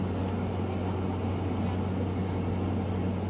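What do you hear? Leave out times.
Cabin noise of a Cessna 208 Caravan climbing out after takeoff: its Pratt & Whitney PT6A turboprop engine and propeller running steadily, a loud, even low drone with rushing air noise over it.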